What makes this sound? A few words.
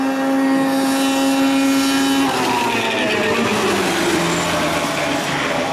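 ATV engine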